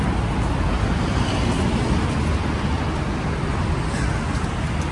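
City street ambience: a steady low rumble of traffic and outdoor noise.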